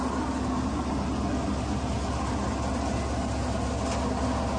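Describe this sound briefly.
Tractor-driven paddy thresher running at working speed: the tractor engine and the threshing drum make a continuous, even drone.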